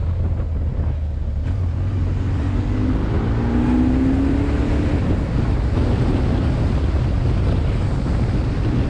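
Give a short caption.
Heavy wind rushing over a helmet-mounted camera's microphone at road speed, with a BMW R1150R's boxer twin engine running underneath.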